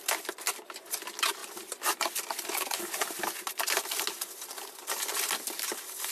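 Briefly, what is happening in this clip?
Handling noises of a swivel chair being unboxed and assembled: cardboard and plastic wrapping rustling and tearing, and metal parts clinking and knocking.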